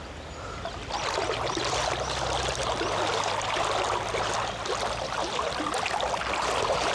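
Shallow river water faintly trickling and swishing.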